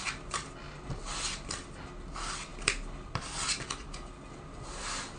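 Paper trading cards being handled and slid over a table: a series of soft swishes of card stock with a few light clicks.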